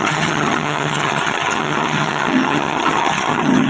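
Massey Ferguson tractor's diesel engine running steadily under load while broken stone tumbles from the front-loader bucket into a trailer, with scattered clattering and knocks of stone on stone.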